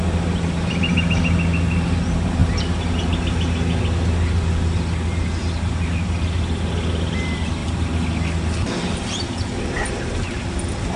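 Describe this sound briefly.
Outdoor ambience: a steady low hum, with a few short, rapid chirping trills.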